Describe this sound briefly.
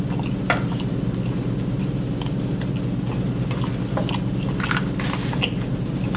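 A fork scraping and clicking in an aluminium foil pan of food, with chewing, over a steady low hum.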